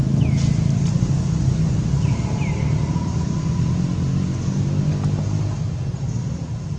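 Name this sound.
vehicle engine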